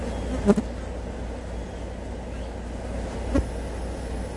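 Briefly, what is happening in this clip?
Swarm of flies buzzing steadily around chicken bones, over a low steady rumble.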